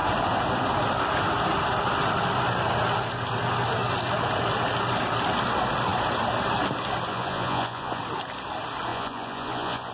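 Heavy rain falling on a flooded street, with water running along the road, making a steady hiss that eases a little about three seconds in.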